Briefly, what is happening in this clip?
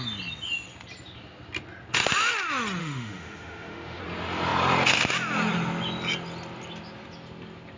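A handheld power wrench with an 8 mm socket spinning out the bolts of a Honda Beat scooter's CVT cover. There are about ten short bursts, each starting sharply and winding down in a falling whine.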